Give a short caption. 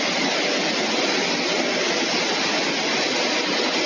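CPP three-layer co-extrusion cast film line running: a loud, steady rushing roar from its blowers and electric motors, with a constant humming tone. The noise does not change throughout.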